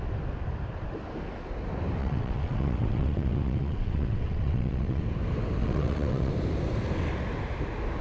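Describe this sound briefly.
Waves washing against a rock jetty and slapping the boat, with wind buffeting the microphone in a steady low rumble.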